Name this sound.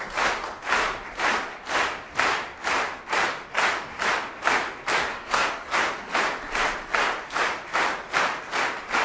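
applause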